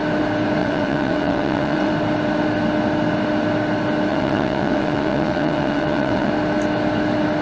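Steady machine hum with constant pitched tones over a background rush, even in level throughout.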